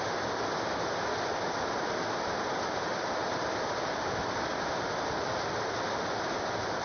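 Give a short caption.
Very heavy rain pouring down, a loud steady hiss that does not let up.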